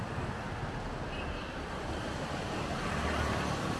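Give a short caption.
Street traffic: a steady rumble of passing motor vehicles.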